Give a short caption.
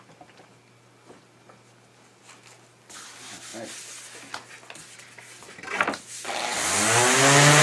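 Scattered light clicks and taps of hand work at a wooden bench.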